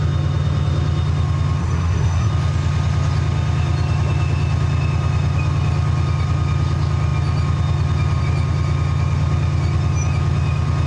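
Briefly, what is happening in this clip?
Class 68 diesel locomotive's Caterpillar V16 engine running at a steady, loud, low hum, heard from aboard the train along with the train's running noise.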